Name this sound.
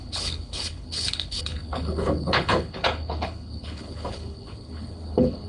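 spray can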